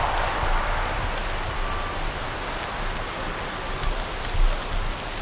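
Insects chirping steadily in tall grass, a continuous high thin buzz, over a low rumble.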